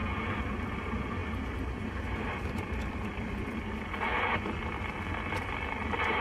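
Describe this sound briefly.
Steady hiss and crackle of 27 MHz band noise from the speaker of a President Lincoln II+ CB radio, with no station coming through clearly, over the low rumble of the car on the road.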